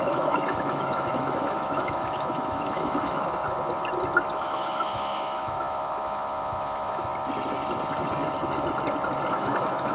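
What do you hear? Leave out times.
Underwater sound of scuba divers breathing through regulators: bubbling from exhaled air.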